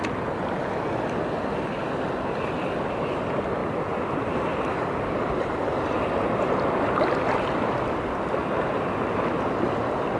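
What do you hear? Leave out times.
Steady wash of calm, shallow sea water with wind on the microphone.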